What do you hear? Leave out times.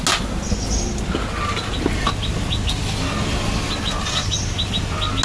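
Wire skimmer rapped on the rim of a large steaming cooking pot to knock off the froth.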